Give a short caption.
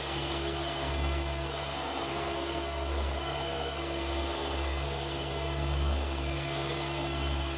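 Rupes dual-action polisher running under heavy, steady pressure while compounding a spot of car paint, its hum wavering in level as it is worked.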